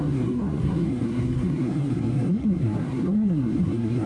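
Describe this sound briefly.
Cabin noise of a Boeing 777-200 taxiing: a steady drone from the jet engines at taxi power with a constant hum. Indistinct passenger chatter runs underneath.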